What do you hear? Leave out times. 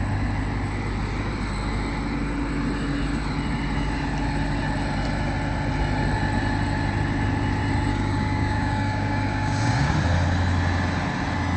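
Diesel passenger railcar's engine running at a station platform.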